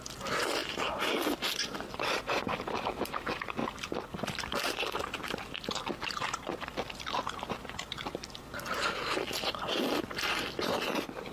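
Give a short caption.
Close-miked eating of roe-stuffed shrimp: biting and chewing, with many small sharp crunches and crackles in quick succession.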